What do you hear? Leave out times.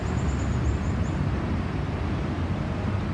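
Distant Boeing 737-800 jet airliner's CFM56 engines: a steady low roar from the aircraft climbing overhead at a distance.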